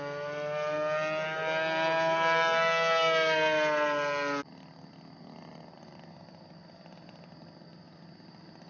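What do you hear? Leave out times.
DLE 55cc single-cylinder two-stroke gas engine of a giant-scale RC aerobatic plane in flight, its pitch rising and falling as the plane manoeuvres and passes.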